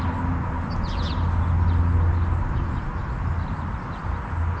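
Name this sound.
bird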